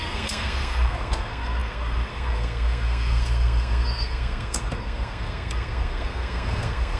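A steady low rumble, with a few small sharp clicks from a precision screwdriver driving screws into a phone's midframe.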